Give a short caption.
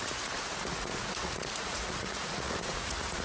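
Heavy rain falling steadily, with many sharp drops striking close by.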